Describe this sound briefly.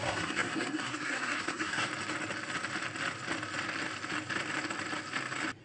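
Countertop electric blender running on a jar of mango, dates, crushed ice and milk, blending it into a thick milkshake.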